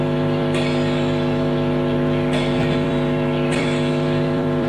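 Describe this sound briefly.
Steady electrical mains hum, a buzz with many evenly spaced overtones, with about seven faint short knocks at uneven gaps.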